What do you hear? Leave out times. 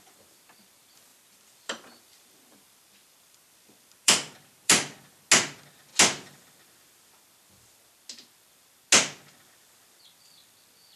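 Hammer blows on steel, driving a U-joint bearing cup into a driveshaft yoke. The sharp, ringing strikes come in groups.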